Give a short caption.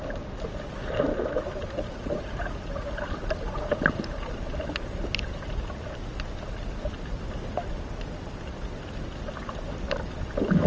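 Muffled underwater sound picked up through an action camera's waterproof housing: water moving.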